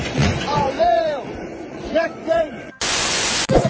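Voices crying out with rising-and-falling pitch, then a burst of even, static-like hiss lasting under a second about three seconds in, which cuts off abruptly.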